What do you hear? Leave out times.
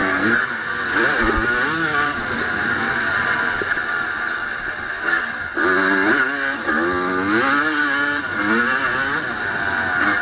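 1989 Honda CR250's single-cylinder two-stroke engine at race pace, revving up and easing off again and again, its pitch climbing and dropping several times through the gears, heard from on the bike.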